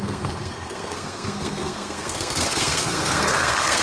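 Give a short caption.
Model railway train running on the layout: motor whirring and wheels rattling over the track.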